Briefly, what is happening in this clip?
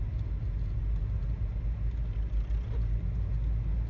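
Steady low rumble inside a moving car's cabin on a snow-covered road: tyre, engine and wind noise, with a few faint ticks.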